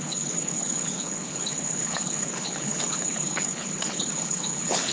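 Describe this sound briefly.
Insects chirring in a steady, high-pitched chorus.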